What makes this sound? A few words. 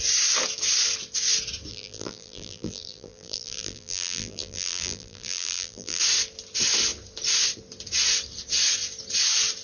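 broom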